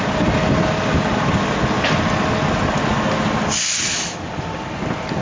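Fire engine's diesel engine and pump running steadily, with a short loud hiss about three and a half seconds in.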